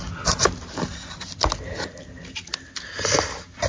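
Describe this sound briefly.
Puukko knife blade carving damp wood into shavings: irregular scraping strokes of the steel edge through the wood, with sharp scrapes and ticks throughout.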